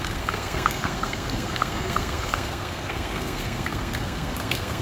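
MONARCHY Coffee Roaster pod machine dispensing Americano: a thin, steady stream of coffee trickling into a nearly full glass, with small scattered bubbling pops.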